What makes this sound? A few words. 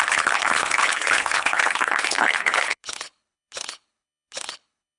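audience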